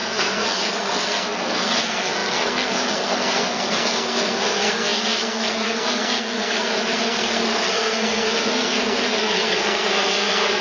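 A gate full of 80cc two-stroke motocross bikes holding their engines on the rev at the start line, many engines wavering together. The pack then accelerates away as the gate drops, a little louder from about the middle on.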